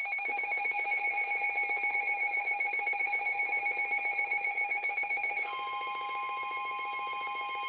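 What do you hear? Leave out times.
Midland weather alert radios sounding a severe thunderstorm warning alarm. A brief buzzy burst comes first.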